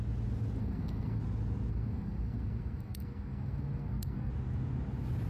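Steady low rumble of road traffic, with a few sharp metallic clicks as the small tools of a Victorinox Classic SD pocket knife snap shut.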